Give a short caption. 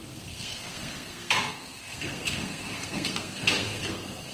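DPP-140 blister packing machine running.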